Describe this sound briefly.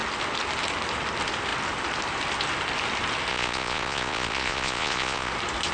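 Steady rainfall, with many small sharp taps of drops landing close by.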